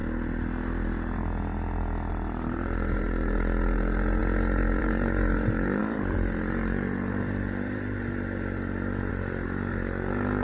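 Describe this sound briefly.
Dirt bike engine on a Timbersled snow-bike conversion running under load across snow, its pitch rising and falling with the throttle.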